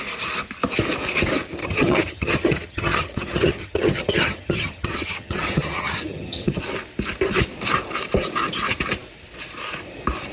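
Spatula scraping and tapping cake batter out of a mixing bowl into a metal cake pan: a run of irregular short scrapes and light clicks.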